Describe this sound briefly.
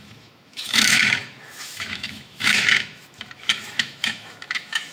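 A small die-cast toy car handled and rolled on a tabletop: irregular clicks, taps and rattles from its parts and wheels.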